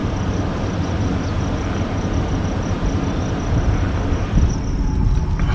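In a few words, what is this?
pickup truck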